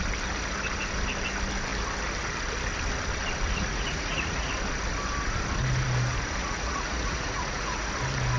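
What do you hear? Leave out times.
Forest ambience: a steady wash of noise with scattered high chirps from birds.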